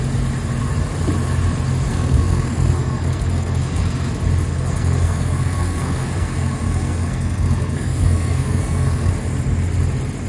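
Towboat's diesel engine pushing a barge, a steady low rumble with a few constant low hums; it cuts off abruptly just before the end.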